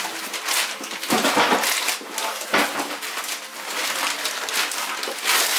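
A shipping package being opened by hand: an irregular run of rustling and tearing of the packaging, with no steady rhythm.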